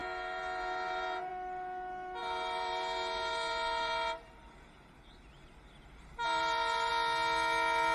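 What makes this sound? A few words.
train horn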